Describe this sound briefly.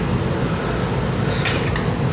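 Steady low hum of room noise with a few small clicks from handling metal tweezers and tablet parts.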